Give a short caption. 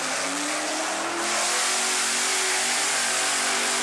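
Lifted 4x4 mud-bogging truck's engine revving up and down repeatedly as it churns through deep mud.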